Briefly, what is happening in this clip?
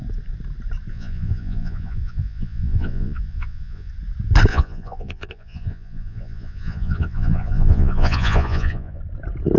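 Seawater gurgling and sloshing around an underwater action camera: a low rumbling wash full of small clicks.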